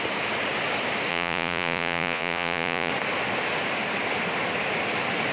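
Whitewater river rapids rushing over boulders: a steady rush of churning water.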